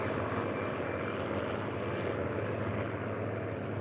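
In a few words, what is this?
propeller aircraft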